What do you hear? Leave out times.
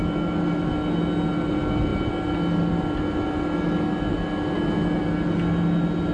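Carrier 30GX air-cooled screw chiller running: a steady machine hum with a low drone and several fixed tones.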